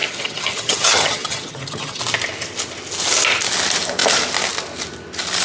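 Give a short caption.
Bread dough being kneaded by hand in a glass bowl, knocking and rubbing against the glass in a run of separate strokes.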